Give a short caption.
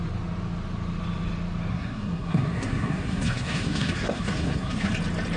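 Water from a faucet running in a steady stream into a small stainless steel sink bowl and down the drain. There are a few short clicks, and a steady low hum underneath.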